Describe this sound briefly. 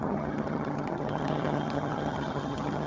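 A steady mechanical drone with a low held hum over a wash of outdoor noise, like an engine or rotor running continuously.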